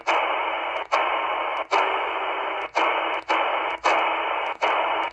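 Shortwave static from an XHDATA D-808 receiver's speaker in upper sideband, heard as hiss with no clear signal. About every half second to second the hiss drops out briefly with a click as the receiver is stepped up a frequency step.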